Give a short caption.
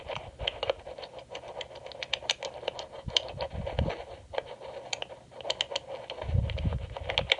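Amplified scratching and rapid small clicks of a steel lock pick working the rotors inside an EVVA MCS magnetic cylinder lock.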